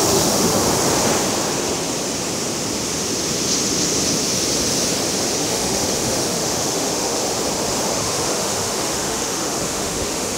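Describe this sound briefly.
Ocean surf breaking and washing up the sand.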